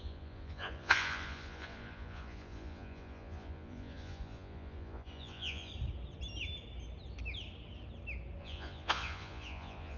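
Two sharp pops, about eight seconds apart, of pitched baseballs smacking into the catcher's mitt; the first is the loudest. A bird chirps repeatedly in short falling notes in the second half.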